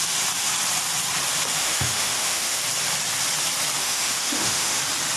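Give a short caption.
Chopped garlic sizzling in hot oil in a wok, stirred with a metal spatula.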